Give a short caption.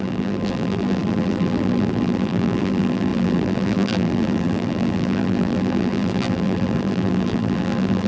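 Steady cabin air-conditioning hum inside an Embraer ERJ-145 regional jet, with a low drone.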